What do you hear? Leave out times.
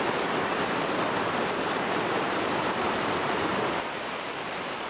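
Waterfall in a mountain valley rushing steadily with loud, even water noise. The level steps up or down slightly a few times.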